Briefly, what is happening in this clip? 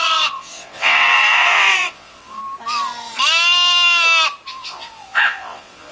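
Sheep bleating.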